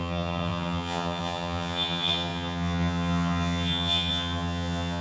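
Steady background road-traffic noise with a low rumble, and two short high-pitched toots about two seconds apart.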